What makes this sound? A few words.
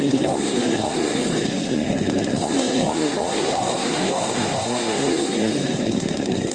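chainsaw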